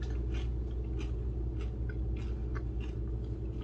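Tortilla chip with dip being chewed: a string of faint, irregular crunches over a steady low hum.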